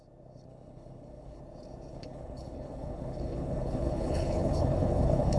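A low rumble that swells steadily louder throughout, with faint ticks above it.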